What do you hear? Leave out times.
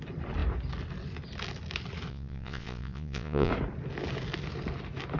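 Hands crushing and crumbling chunks of reformed powder over loose powder: a continuous soft crackle and powdery rustle, with several louder crunches.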